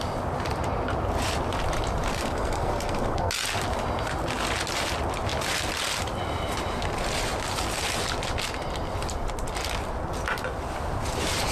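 Scissors cutting off a pheasant's feet: a run of irregular crunching snaps as the blades bite through leg bone and joint, over a steady low rumble.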